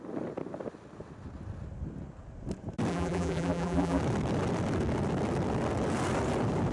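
Gusty wind buffeting the microphone. About two and a half seconds in it switches abruptly to a louder, steady rush of road and wind noise from a car at motorway speed as it passes a tanker truck.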